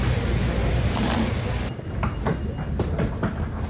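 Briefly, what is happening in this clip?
Steady rushing noise around live-shellfish tanks.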